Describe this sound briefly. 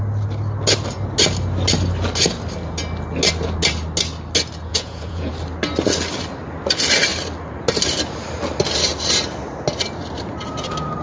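Steel shovel digging into gravelly ground: irregular sharp metallic clinks and scrapes as the blade strikes stones and grit.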